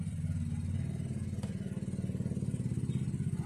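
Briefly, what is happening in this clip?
A motor vehicle's engine passing close by.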